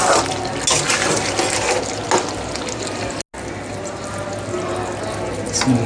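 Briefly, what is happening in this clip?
Mustard egg curry sizzling and bubbling in an aluminium pot.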